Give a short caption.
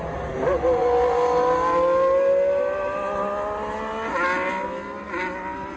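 Ferrari SF71H Formula 1 car's turbocharged 1.6-litre V6 hybrid engine. Its pitch falls as the car slows for a corner.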